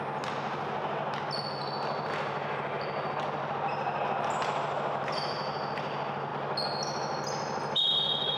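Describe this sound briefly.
Basketball game in play: sneakers squeaking on the court and a ball bouncing, over a steady low hum.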